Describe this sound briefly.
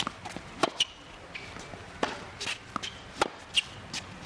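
Tennis balls struck by rackets and bouncing on a hard court during a rally: a quick, irregular series of sharp pops, with short high squeaks in between.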